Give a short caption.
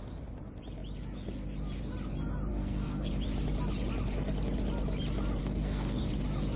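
Wild birds chirping, with many short high chirps repeating throughout, over a steady low hum.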